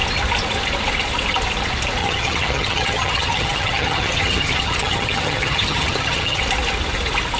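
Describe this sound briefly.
Water trickling steadily over the lobed basins of a small cascading garden fountain.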